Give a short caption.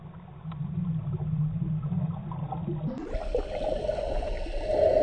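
Muffled underwater water noise from a swimmer kicking and stroking, picked up by a GoPro inside its waterproof housing.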